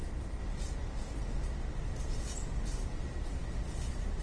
Glendale Ln, Beaufort, SC, USA - Back Porch By The Marsh
The back porch of a house which is situated right in front of some marsh land. Squirrels, songbirds, a woodpecker, and an owl are among the many sounds heard.
[Tascam DR-100mkiii & Primo EM-272 omni mics]
South Carolina, United States